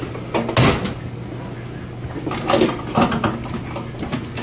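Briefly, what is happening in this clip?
Handling noises at a microwave oven.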